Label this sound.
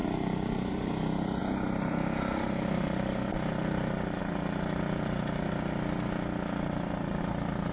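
RC airplane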